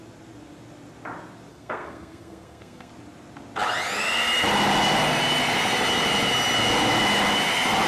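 Electric cake mixer switched on about three and a half seconds in: its motor whine rises quickly as it spins up, then runs steadily at high speed, beating milk into butter cake batter. Before it starts there are two short knocks.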